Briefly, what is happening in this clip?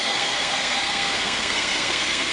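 Sawmill band saw running with its blade cutting lengthwise through a teak log: a steady machine drone and cutting noise.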